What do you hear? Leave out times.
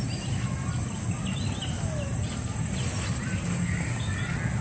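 Birds chirping and calling here and there, short scattered calls over a steady low hum, with a faint steady high-pitched tone.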